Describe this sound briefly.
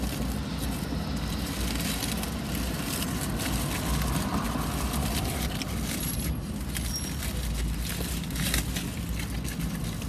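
Foil and paper food wrappers rustling and crinkling now and then as the food is handled, over a steady low hum inside a car.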